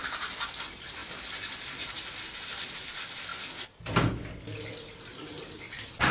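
Water running from a bathroom tap into the sink as someone brushes his teeth. A sudden loud thump about four seconds in.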